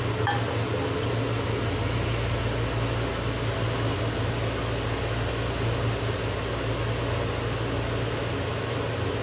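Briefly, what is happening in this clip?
Microwave oven running with a steady hum while pills and capsules char on its glass turntable.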